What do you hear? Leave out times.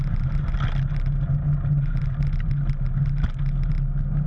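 Steady low rumble of wind and trail vibration on a handlebar-mounted camera as a mountain bike rolls down a dirt singletrack over leaf litter.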